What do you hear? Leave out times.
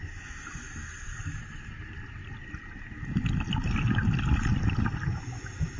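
Scuba diver breathing through a regulator underwater: about five cycles, each a loud burst of exhaled bubbles rumbling past the camera.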